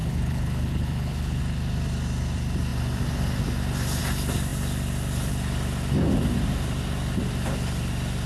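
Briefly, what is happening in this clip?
A vehicle engine idling steadily, a low even hum.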